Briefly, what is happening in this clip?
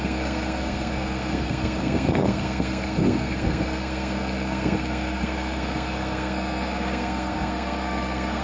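Compact tractor engine running steadily while the front loader bucket works the dirt.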